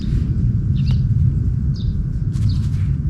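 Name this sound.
bird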